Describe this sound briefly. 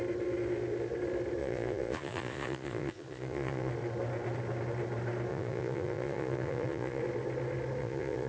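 An engine running at a steady speed, a constant low drone.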